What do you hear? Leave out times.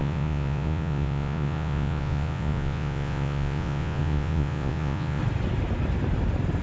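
Motorcycle taxi engine running steadily while riding, heard from the pillion seat.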